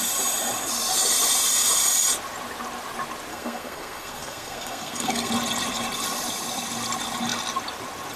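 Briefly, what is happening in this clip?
Scuba diver breathing on an open-circuit regulator underwater: a soft hiss through the demand valve on each inhale.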